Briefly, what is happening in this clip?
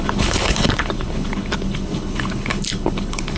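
Crunching and chewing of crunchy snacks close to the microphone, among them an Umaibo puffed corn stick being bitten.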